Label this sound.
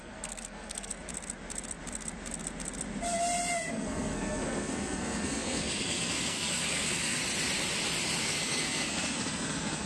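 freight train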